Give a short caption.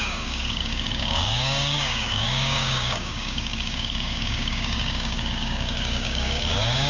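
Kubota mini excavator's diesel engine running at a steady speed.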